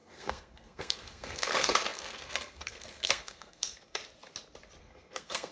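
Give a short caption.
Action figure packaging being opened by hand: plastic blister and cardboard crinkling and rustling.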